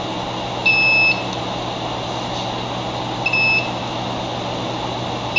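Multimeter continuity tester beeping three times, each a short steady high tone roughly two and a half seconds apart, as the probes touch the XLR cable's connector pins. Each beep signals an unbroken connection through that conductor.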